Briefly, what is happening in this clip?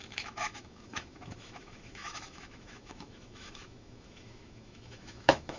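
Clear plastic packaging and earphone parts handled by gloved hands: scattered soft clicks, taps and plastic crinkling.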